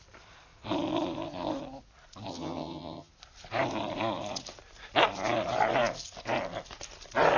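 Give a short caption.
Belgian Malinois play-growling and barking in short repeated bursts while tugging at a toy.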